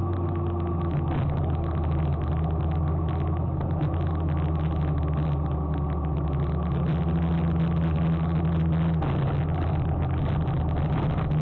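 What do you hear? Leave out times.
Motor scooter engine running steadily under way, heard from on the scooter. Its pitch rises and falls gently as the speed changes, over a continuous rush of noise.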